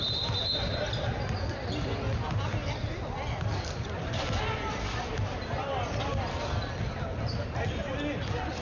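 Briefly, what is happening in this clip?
Indoor basketball game sounds: a ball bouncing on a hardwood court, sneakers squeaking and voices of players and spectators echoing in a large gym.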